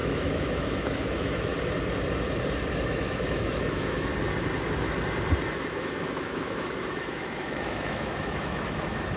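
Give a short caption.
Scania R440 truck's diesel engine idling steadily, heard from inside the cab.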